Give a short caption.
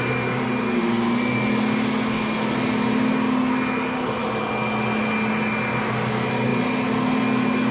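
Vacuum cleaner running steadily.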